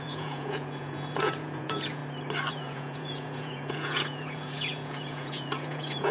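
A metal spatula scraping and clinking against a non-stick frying pan, stirring and toasting dry vermicelli strands in irregular strokes over a steady low hum.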